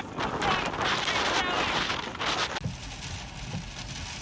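Hurricane wind blasting across the microphone in a dense, loud rush. About three seconds in it cuts off abruptly to a lower, muffled rumble from inside a vehicle, with rain streaming over the windshield.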